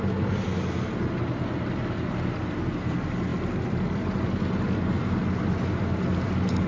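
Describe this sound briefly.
A steady low engine drone that slowly grows louder.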